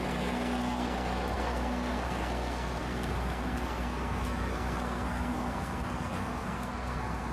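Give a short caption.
Street traffic noise with a steady low hum from an idling vehicle engine.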